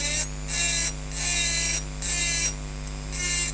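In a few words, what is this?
engraving burr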